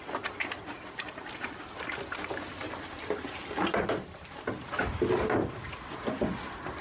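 Goats feeding at a wooden pen: scattered crunching, knocks and rustling, with a louder noise about four seconds in and another about five and a half seconds in.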